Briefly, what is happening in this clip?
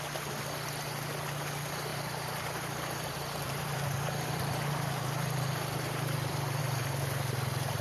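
Stream water rushing steadily over rocks below a culvert.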